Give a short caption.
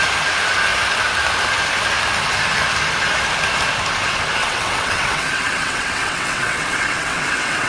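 00 gauge model trains running on the track: a steady whirr of motors and wheels on the rails, with a constant high whine.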